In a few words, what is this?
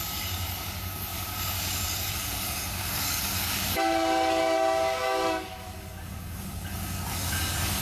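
locomotive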